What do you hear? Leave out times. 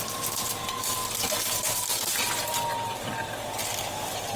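Plastic bag being slit with a knife and peeled off a whole raw broiler chicken: crinkling plastic with scattered clicks and taps.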